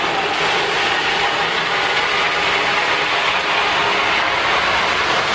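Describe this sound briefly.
Ballast hopper cars rolling slowly past while dumping crushed-rock ballast from their bottom gates onto the track: a steady rushing hiss of falling rock over the rolling of the steel wheels.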